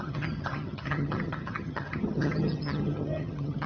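A quick, irregular run of sharp clicks, several a second, over indistinct outdoor voices and a low rumble.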